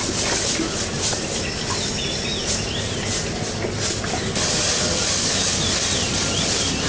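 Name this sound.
pouring water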